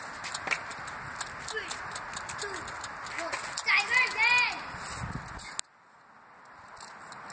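Tree branches and leaves rustling and clicking against a handheld phone as it moves through the foliage, with a brief high-pitched voice repeated a few times, like a giggle, about four seconds in. A low thud follows, then the sound drops away suddenly and the rustle slowly comes back.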